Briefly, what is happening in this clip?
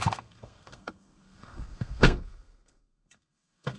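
Someone getting into a car: rustling and knocks.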